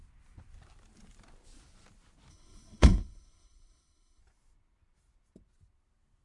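A Mercedes E-Class (W213) car door shutting with a single solid thunk about two and a half seconds in. Rustling movement comes before it and a couple of faint clicks follow.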